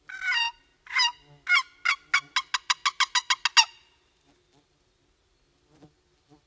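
Wooden turkey box call worked by hand, its lid scraped across the box to imitate a hen turkey. It gives three slow yelps, then speeds into a quick run of about a dozen sharp notes, six or seven a second, stopping about three and a half seconds in.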